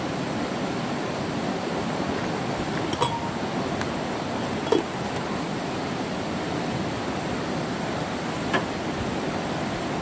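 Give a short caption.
Steady rush of a stream running past, with a few brief sharp clicks.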